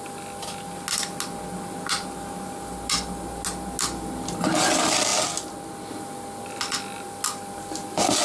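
Small lumps of crushed real coal clicking as they are sprinkled and pressed into a model locomotive tender's glued coal space: scattered light clicks, with a brief rustle about four and a half seconds in and again near the end.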